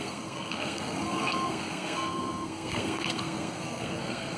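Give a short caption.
Steady low rumble and hiss of outdoor background noise.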